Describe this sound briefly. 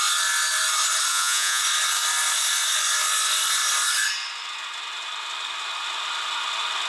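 Homemade table saw's circular blade running with a steady whine.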